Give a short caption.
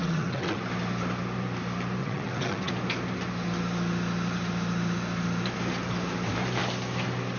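Backhoe loader's engine running steadily while its bucket breaks down a brick wall, with bricks and rubble clattering and cracking down again and again.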